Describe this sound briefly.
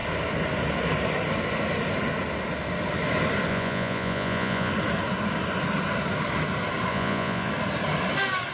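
Pulling tractor's engine running hard at full throttle through a pull.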